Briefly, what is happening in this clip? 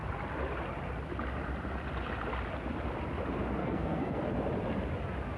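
Small sea waves lapping and splashing against shore rocks, with wind rumbling on the microphone. A few sharp clicks.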